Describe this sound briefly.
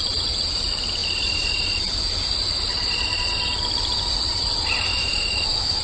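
Nature ambience of crickets chirping steadily.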